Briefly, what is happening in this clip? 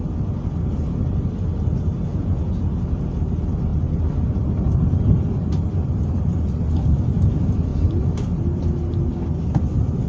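Steady low rumble of a passenger train running, heard inside the coach.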